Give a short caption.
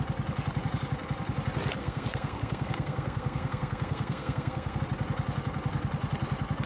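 Motorcycle and scooter engines running in light street traffic, heard from a moving vehicle.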